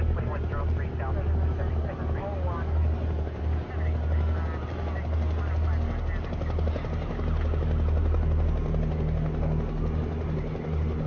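A low, steady rumble that throbs without letup, like a motor or rotor running, under faint background voices.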